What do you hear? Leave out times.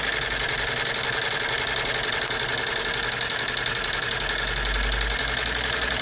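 Homemade tin-can Stirling engine running steadily, its wire crankshaft and disc flywheel turning.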